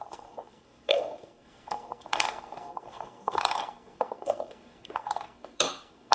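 Pieces of cut asparagus dropped into a plastic mixing bowl and tossed around by hand, making a run of irregular light knocks and rattles.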